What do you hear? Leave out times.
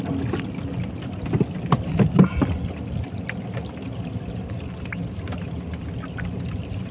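Scattered clicks and knocks of hermit crabs and their shells being handled over a plastic tub and a wooden boat deck.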